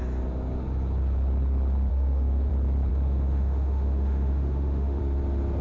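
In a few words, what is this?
outboard motor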